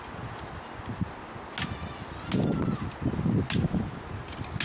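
A sickle chopping into a thin tree stem: four sharp strikes, roughly a second apart, with dry branches rustling between them.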